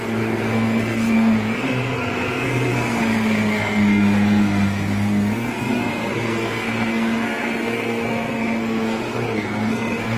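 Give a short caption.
Upright vacuum cleaner running on carpet, a steady motor hum whose pitch rises and falls slightly throughout.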